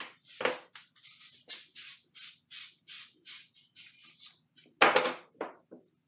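Copper pipe ends being hand-sanded to bare metal for soldering: a quick run of short rasping strokes, about three a second. A louder scrape comes about five seconds in.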